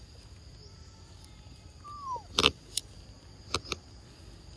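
A short falling animal call about two seconds in, followed by a few sharp clicks, over a faint steady insect hum.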